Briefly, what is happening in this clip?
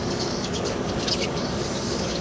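Flock of pine siskins feeding on sunflower seed on the ground.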